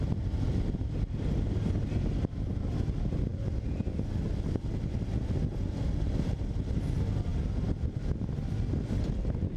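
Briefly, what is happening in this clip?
A motorcycle riding at road speed: its engine runs steadily under a loud, low rush of wind on the microphone.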